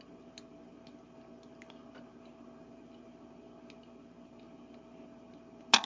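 Small scattered clicks and scratches of a hobby knife blade picking at heat-shrink tubing over a fuse on a pack of CR123A lithium cells, with one sharper click about five and a half seconds in, over a faint steady hum.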